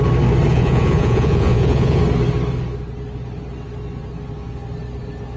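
Tractor engine running steadily under way, heard from the driver's seat. It drops to a much quieter steady hum about three seconds in.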